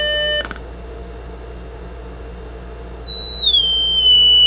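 Zenith field-coil radio speaker playing an audio generator's test tone through its freshly repaired output transformer. The tone starts steady with overtones, then a click comes just under a second in, followed by a thin high whistle that climbs higher and steps back down to a steady tone. The clean tone shows the repaired transformer passing signal: it seems to be functional.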